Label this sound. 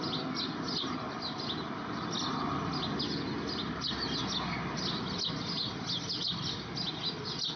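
bird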